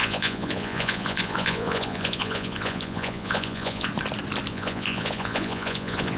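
A Maltese puppy lapping water from a floating-disc water bowl: a quick, uneven run of small wet laps, several a second.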